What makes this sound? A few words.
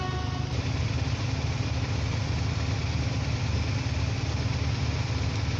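train horn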